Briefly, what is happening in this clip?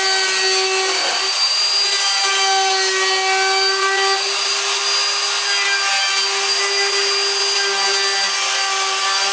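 Handheld electric router running steadily as it cuts along a pine strip.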